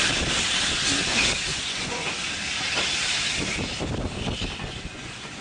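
LNER A4 Pacific steam locomotive 60019 Bittern and its train: a steady hiss of steam over a low, uneven rumble, the hiss fading about four seconds in.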